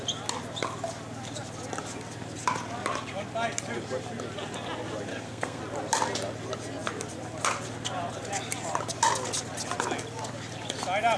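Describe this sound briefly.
A pickleball rally: sharp, irregularly spaced pops of paddles striking the hard plastic ball, over murmuring voices and a steady low hum.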